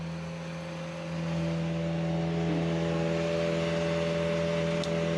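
Toyota GR Yaris Rally1 rally car's engine running steadily at a standstill: a constant hum with several steady tones, getting a little louder about one and a half seconds in. A short click sounds near the end.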